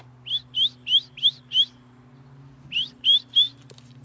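A person whistling to call a dog: five quick rising whistles, a pause of about a second, then three more.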